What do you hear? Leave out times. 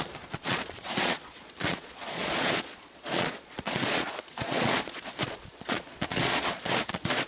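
Footsteps crunching through snow, a steady run of steps walking downhill.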